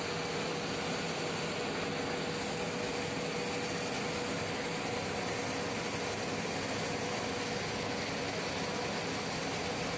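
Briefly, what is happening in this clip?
Road and engine noise heard inside a vehicle's cabin while it cruises on a highway.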